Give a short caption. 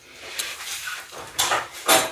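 Small clicks, taps and brief scrapes of fingers handling a jump-hour watch movement in a plastic movement holder.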